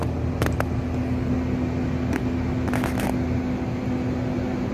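A steady mechanical hum with a level low tone, crossed by a few sharp clicks and brief rustles of network cables being handled.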